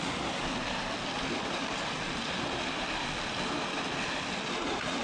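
Steady rushing outdoor noise heard from a moving chairlift, with two faint clicks about two and five seconds in.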